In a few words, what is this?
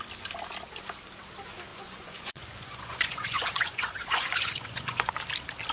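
water splashing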